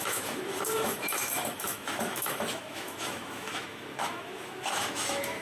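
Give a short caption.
Wheat-flour dough being kneaded and rolled by hand on a bamboo cutting board: irregular soft taps, knocks and rubbing.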